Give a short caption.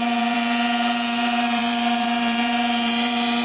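Kity 636 jointer/planer running with a steady hum and whine as a board is fed over its cutter head for a jointing pass with freshly sharpened knives.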